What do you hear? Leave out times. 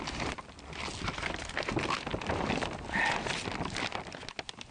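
Polyethylene plastic sheeting rustling and crinkling as it is handled and worked along a PVC pipe, in a run of irregular crackles.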